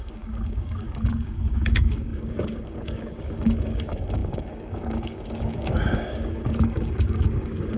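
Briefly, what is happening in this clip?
Bicycle rolling along a tarmac street: tyre and road rumble with scattered clicks and rattles from the bike.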